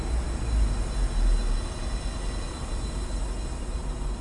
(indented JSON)
{
  "title": "Austin, Brazos Street, Gas pipe",
  "date": "2011-11-11 19:06:00",
  "description": "USA, Texas, Austin, Gas, Pipe, Binaural",
  "latitude": "30.27",
  "longitude": "-97.74",
  "altitude": "163",
  "timezone": "America/Chicago"
}